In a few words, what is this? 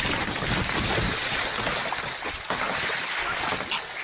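water splash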